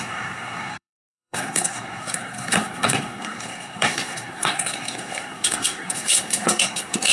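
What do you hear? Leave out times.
A steel ladle mashing hot boiled potatoes in a steel bowl, clinking and scraping against the bowl in quick, irregular taps.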